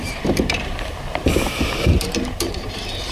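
Fishing rods and gear being handled in a small boat: scattered clicks and knocks, with one dull thump about one and a half seconds in.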